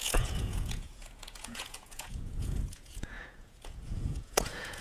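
Plastic-wrapped trading card booster packs rustling and crinkling as a stack of them is lifted out of a cardboard display box, with small clicks and one sharp tap near the end.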